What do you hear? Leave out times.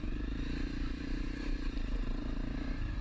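Honda CRF250L's single-cylinder engine running at a steady, low throttle as the bike rides slowly over a rocky dirt trail.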